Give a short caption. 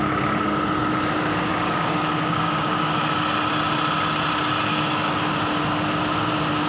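Tractor and towed coffee harvester running steadily: a continuous engine and machinery drone with a constant low hum and a higher whine.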